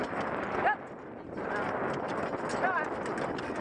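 A pony's hoofbeats on grass as it pulls a driving carriage at speed, over a steady rushing noise from the moving carriage.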